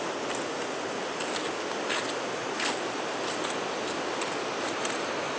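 Steady rushing of a fast, muddy river in flood, with faint short high clicks scattered through it.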